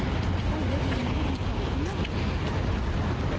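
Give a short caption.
Outdoor street noise: a steady low rumble throughout, with voices talking in the background.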